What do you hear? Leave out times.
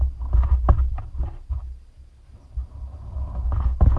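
Low, uneven thumping rumble on the microphone with scattered knocks and clicks while a fish is reeled in alongside a kayak.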